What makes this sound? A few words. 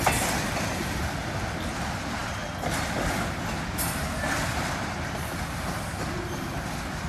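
freight train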